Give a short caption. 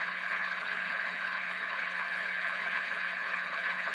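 Steady hiss of old radio static, strongest in the upper mid range, with a low steady hum beneath it.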